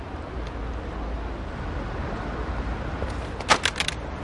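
Steady city street hum. Near the end comes a quick run of four or five sharp clatters and slaps as a dropped bag, magazines and small objects hit the pavement.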